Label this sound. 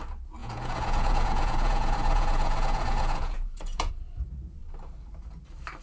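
sewing machine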